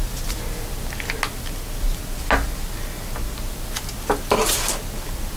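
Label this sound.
clicks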